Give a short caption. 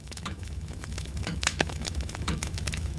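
A faint bed of scattered crackles and clicks over a low hum, slowly fading in.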